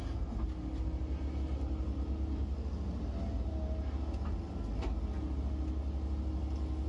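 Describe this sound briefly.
Kobelco SK135SR excavator running steadily under load, heard from inside the cab as it digs and dumps pond silt, with occasional knocks from the machine at work.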